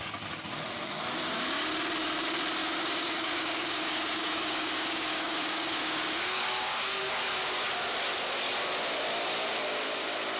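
Two small-tire drag cars' engines, one a Fox-body Mustang, revving up and held at a steady high pitch on the starting line, then stepping up in pitch about six and a half seconds in as they launch at full throttle down the drag strip.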